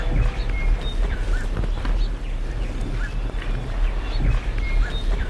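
Small birds chirping and calling, many short chirps, about two a second, over a steady background hiss.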